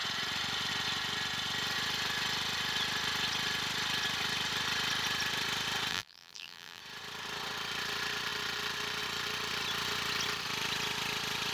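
Small motor scooter engine running steadily. It cuts off abruptly about six seconds in, then comes back in and runs again before dying away near the end.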